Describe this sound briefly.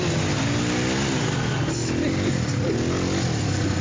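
ATV engines running: one passes close.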